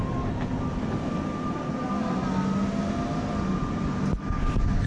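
Steady street traffic noise, a low mechanical hum with a faint steady whine, with two sharp clicks near the end.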